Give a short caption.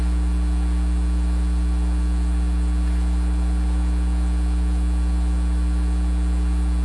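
Steady, low-pitched electrical mains hum with fainter higher tones above it. Nothing else sounds over it.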